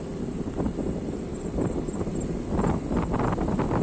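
Wind buffeting the microphone: a loud, steady low rumble, with stronger gusts about three seconds in.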